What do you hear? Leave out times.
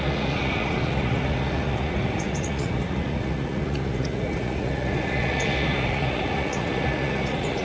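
A McDonnell Douglas MD-87's rear-mounted Pratt & Whitney JT8D turbofans whining steadily as the airliner taxis slowly along the runway after landing.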